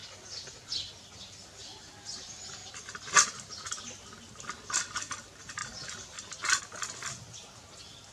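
A young dog eating from a metal pot: faint scattered clicks and chewing, with one sharper clink about three and a half seconds in and a few more clinks between four and a half and seven and a half seconds in.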